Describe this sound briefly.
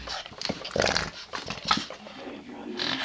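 Boston terrier playing tug-of-war over a rope toy: a run of irregular scuffles, tugs and short dog sounds.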